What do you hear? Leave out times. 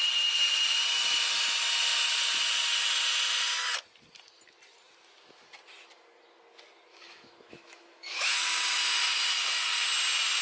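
Handheld electric power tool working wood.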